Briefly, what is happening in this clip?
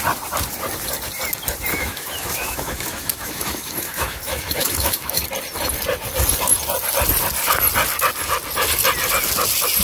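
A Rottweiler panting steadily close by, with crunching steps and rustling through dry leaves and stony ground.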